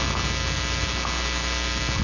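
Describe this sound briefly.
Steady electrical hum with many even overtones, like mains hum in the audio line, unchanging throughout.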